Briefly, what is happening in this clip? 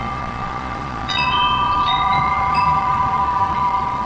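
Wind chime ringing: a few clusters of strikes.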